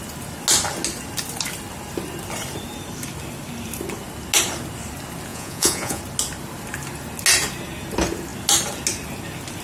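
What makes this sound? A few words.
ladle on pan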